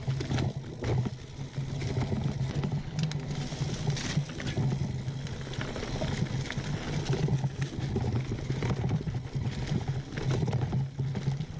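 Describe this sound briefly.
Mountain bike rolling over a dirt and leaf-covered trail, with tyre noise and frequent rattles and knocks from the bike over bumps.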